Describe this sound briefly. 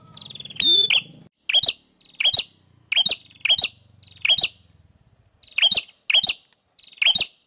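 Prenjak kepala merah (ashy tailorbird) calling.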